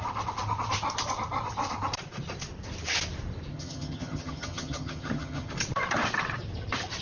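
Handling of a large porcelain tile: a steel tape measure rasping along its edge, scattered clicks and scrapes, then two sharp knocks about a second apart near the end as the tile is set down on a manual tile cutter's steel frame.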